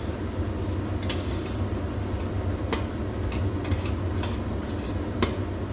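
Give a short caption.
A spatula stirring egg and bitter gourd in a frying pan, with scattered sharp clicks and knocks against the pan over a steady background hum.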